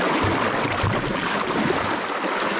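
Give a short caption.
Fast river current rushing and splashing close to the microphone: a steady rush of water broken by many small splashes, as people wade waist-deep through it.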